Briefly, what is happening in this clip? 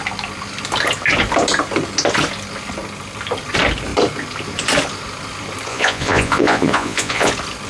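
Photographic processing solution sloshing and lapping in a shallow darkroom tray as it is agitated over a black-and-white print, in short irregular splashes.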